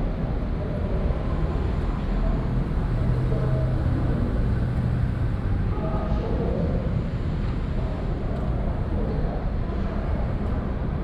Ln., Sec., Guangfu Rd., East Dist., Hsinchu City - School classrooms
in the School classrooms, In the past was the old community building, Currently changed to school classrooms, traffic sound, Binaural recordings, Sony PCM D100+ Soundman OKM II